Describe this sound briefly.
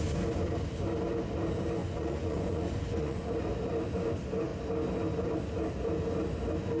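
Guangzhou trolleybus under way, heard from inside: a steady electric drive hum over low road and body rumble.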